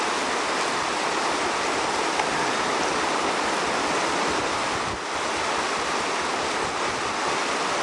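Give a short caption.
Fast mountain stream rushing over stones, a loud steady rush of water, with wind buffeting the microphone.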